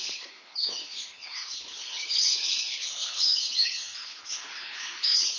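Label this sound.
birds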